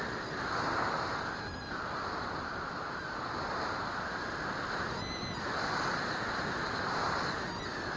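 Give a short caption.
Wind rushing over the onboard camera microphone of a Bixler RC plane in flight.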